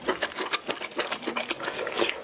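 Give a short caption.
Close-miked chewing of a mouthful of instant ramen noodles: a fast, continuous run of wet mouth clicks and smacks.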